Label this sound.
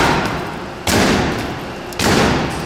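glass door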